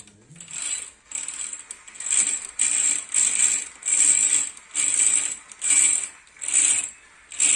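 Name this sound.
gears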